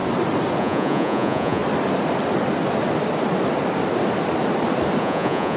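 Steady rush of a mountain river flowing over rocks.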